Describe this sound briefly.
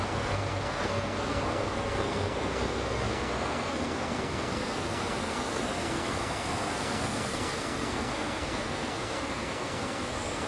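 A São Paulo Metro Line 15 rubber-tyred monorail train running along its elevated guideway, its low hum gradually fading as it moves away, over a steady hiss.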